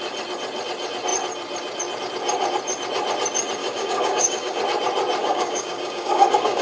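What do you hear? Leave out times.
Benchtop mini lathe switched on and running, its small motor and gear train giving a steady whine with a fine rapid rattle, with the tool cutting the spinning stock as it is fed in.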